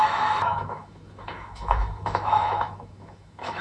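A loud passage with a steady tone cuts off suddenly just under a second in, leaving faint, irregular sighs and breaths.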